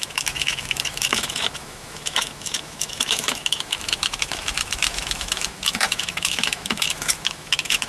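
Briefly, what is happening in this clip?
Hand screwdriver driving small screws into the plastic case of a vintage Action Man Field Radio toy, with scattered light clicks and taps as the tool and the plastic case are handled.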